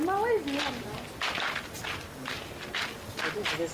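Footsteps on bare dirt ground at a walking pace, about two steps a second, with a short vocal sound just after the start.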